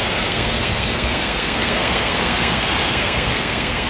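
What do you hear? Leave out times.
Strong wind rushing through the leaves of large trees, with wind buffeting the microphone.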